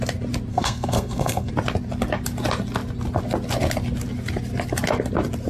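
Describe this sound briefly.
Stiff clear plastic sheeting of a bag-organizer cover being unfolded and handled, giving irregular crackles and crinkles. A steady low hum runs underneath.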